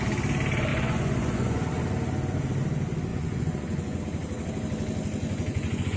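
A motor vehicle engine running close by, idling steadily.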